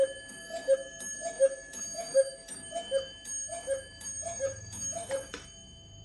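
Cuckoo clock on its 8-day mechanical movement striking twelve: the two-note cuckoo call, high then low, repeats about every three-quarters of a second, each call with a strike on the bell that rings on. Eight calls fall here, and the last comes about five and a half seconds in.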